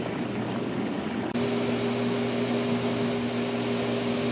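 Morgan Monaco hot tub running with its jet pumps and newly replaced air blower on, the water churning and bubbling; about one and a half seconds in it changes to the steady mechanical drone and hum of the running spa equipment motors. The new blower is working as it should.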